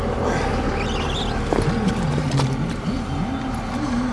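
A steady low motor hum, with a faint wavering pitched tone rising and falling from about two seconds in until near the end.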